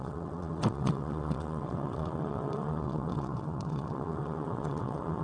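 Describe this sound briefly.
Ford Mondeo Mk3 heard from inside the cabin while driving.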